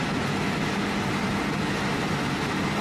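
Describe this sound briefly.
Steady, loud mechanical noise of a running fried-snack production line, its extruder motors and conveyors whirring together, with a few faint steady tones running through it.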